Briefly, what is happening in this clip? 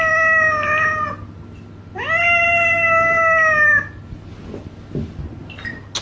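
Black-and-white tuxedo cat meowing repeatedly.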